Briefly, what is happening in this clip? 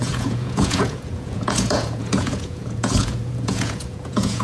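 A hand mixing sliced bitter melon in a dry spice-and-cornflour marinade in a stainless steel pot: soft, irregular rustling and patter of the coated pieces, with a few sharper knocks against the pot.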